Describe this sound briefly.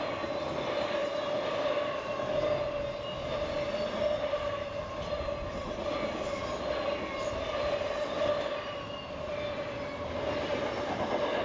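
Intermodal freight train cars rolling past at speed, a steady rumble and rattle of wheels on rail, with a steady high tone running through it.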